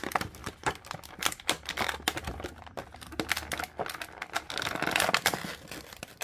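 Plastic packaging of a boxed action figure crinkling and rustling with many small clicks and snaps as the figure is worked out of it, with a louder stretch of crinkling about four and a half seconds in.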